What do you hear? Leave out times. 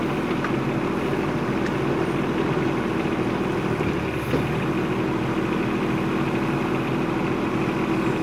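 Bobcat 418 mini excavator's small diesel engine running steadily while it digs with the boom and bucket, its pitch shifting slightly under hydraulic load.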